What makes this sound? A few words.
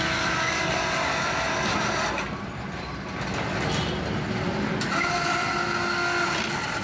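hoist motor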